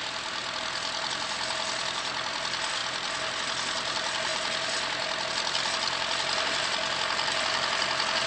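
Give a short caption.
Vintage tractor engine running steadily while pulling a plough, growing gradually louder as the tractor draws nearer.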